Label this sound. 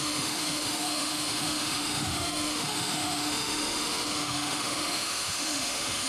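cordless drill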